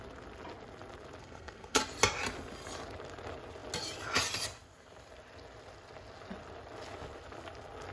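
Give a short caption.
A metal utensil stirring wilted spinach in a stainless steel saucepan.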